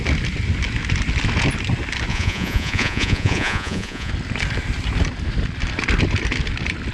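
Mountain bike riding a dirt trail: wind buffeting the microphone in a steady rumble, with rapid knocks and rattles from the bike over rough ground.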